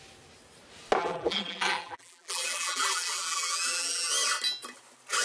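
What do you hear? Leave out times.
Corded electric drill boring into a stainless steel container, the bit giving a high wavering whine against the metal.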